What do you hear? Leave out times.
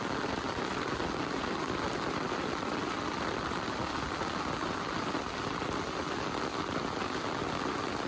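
Heavy rain falling, a steady, even hiss that holds without a break.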